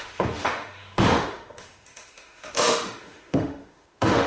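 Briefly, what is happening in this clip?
Fencing pliers levering a nail out of a wooden window stop: a series of about six sharp knocks.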